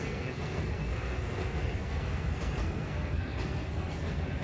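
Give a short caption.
Passenger train carriage running on the rails, heard from inside with its windows open: a steady low rumble and rattle.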